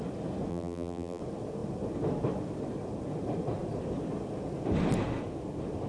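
Steady rumble of an MBTA Orange Line subway car running at speed on an open-air section of track, heard from inside the car, with one brief louder rush about four and a half seconds in.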